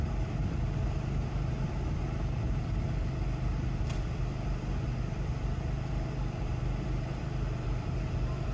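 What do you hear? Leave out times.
Fire truck's diesel engine idling with a steady low hum.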